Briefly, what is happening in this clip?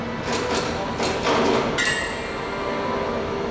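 Railway wheel being pressed off its axle in a depot wheel-removal press: a steady machine hum.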